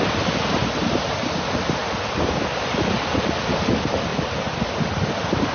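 Sea waves breaking and washing up a pebbly beach in a steady rush, with wind rumbling on the microphone.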